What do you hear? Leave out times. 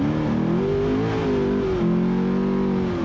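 Trophy truck's race engine at high speed on a dirt course, heard from the hood: it revs up again and again, rising in pitch and dropping back as the driver accelerates, lifts and shifts.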